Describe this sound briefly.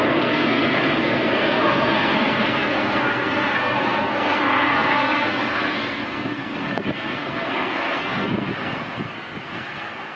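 Jet engines of an Airbus A320-family airliner on its landing roll, heard from beside the runway.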